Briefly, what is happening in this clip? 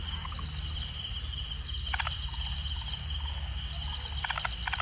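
Night chorus of insects with a steady high trill, and a frog calling in short runs of three to five quick notes, several times.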